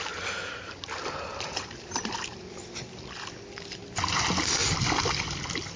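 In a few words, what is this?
fish splash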